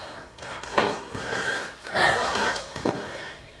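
A person breathing hard during exercise: several audible breaths in and out, with a couple of faint knocks about a second in and near three seconds.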